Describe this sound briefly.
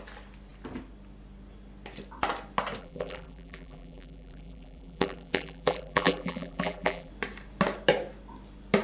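A fork scraping and tapping against a plastic mixing bowl and a metal baking tray as sliced potatoes with mince are scooped out and spread.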